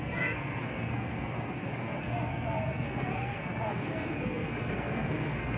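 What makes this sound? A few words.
vehicle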